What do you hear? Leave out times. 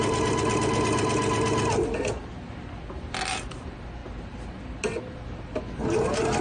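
Electric sewing machine stitching a quilt-block seam in several short runs.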